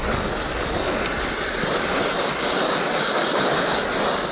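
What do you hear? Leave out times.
A fallen skier's body and skis sliding fast down a steep, hard-packed slope: a continuous loud scraping hiss of snow.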